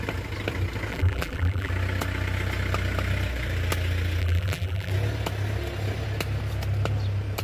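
Knife blade scraping scales off a large fish on a wooden block in quick, regular strokes, heard as about two to three sharp ticks a second. Under it runs a steady, low engine hum, like a motor idling.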